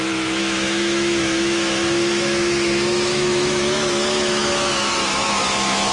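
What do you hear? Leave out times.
Engine of a competition pulling vehicle running hard at full throttle under load, over steady noise.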